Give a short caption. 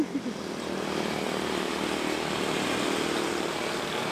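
Steady noise of motorbike and road traffic on an adjacent road, with no single vehicle standing out.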